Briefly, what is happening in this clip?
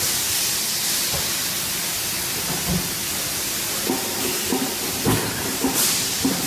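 Pneumatic bottle leak tester on an extrusion blow molding line: a steady hiss of compressed air.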